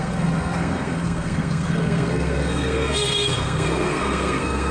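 Aquarium filter running with a steady low hum and a faint trickle of water. A brief high-pitched sound stands out about three seconds in.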